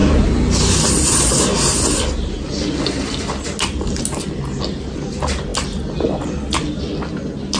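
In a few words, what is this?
eating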